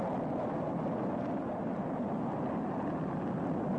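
Rocket engines roaring during a launch ascent: a steady, even noise with no change in level.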